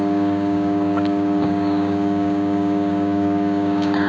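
A steady hum made of several even, unchanging pitches, with two faint ticks a little over a second in.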